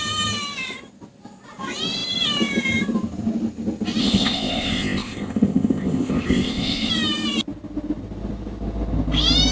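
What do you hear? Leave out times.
Recorded cat meows playing from a laptop's speakers.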